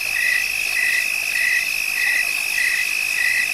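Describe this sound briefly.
Night chorus of calling insects and frogs.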